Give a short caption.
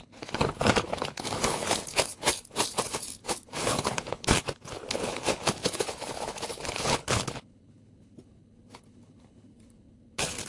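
Plastic bag of mixed nuts rustling and crackling as handfuls are taken out and dropped into a plastic yogurt tub.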